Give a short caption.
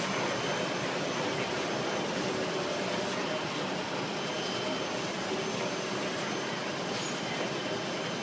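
Automatic band saw log cutter for toilet-paper rolls running, cutting paper logs into rolls: a steady mechanical hiss with faint steady whines.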